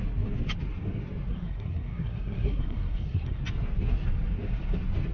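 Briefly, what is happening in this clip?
Steady low rumble of a car driving along a city road, heard from inside the cabin: engine and tyre noise, with a couple of faint ticks.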